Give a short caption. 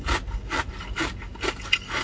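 A person chewing and crunching mouthfuls of hard ice cubes close to the microphone: a dense, continuous run of crisp cracks and crunches, with the plastic bag of ice rustling and cubes clinking as more are picked out.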